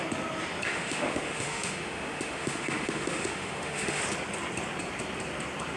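A moulder's flat hand trowel tapping and smoothing the surface of rammed moulding sand: a series of light, irregular taps, with a quick run of louder ones around the middle.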